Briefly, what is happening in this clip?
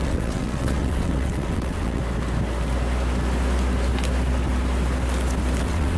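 A small engine running steadily as an off-road vehicle rides along a dirt trail, a low drone under wind noise on the microphone.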